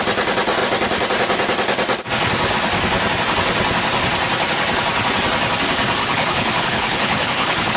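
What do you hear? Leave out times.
Machine gun firing on full automatic in long, rapid bursts.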